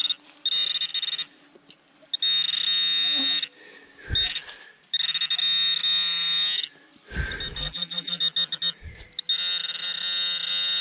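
Handheld metal-detector pinpointer sounding in a series of loud, high-pitched buzzing bursts as it is probed into the soil, breaking into rapid beeps a little after halfway: the alert of a metal target close by in the hole. A few dull thumps of the tool against the earth come between the bursts.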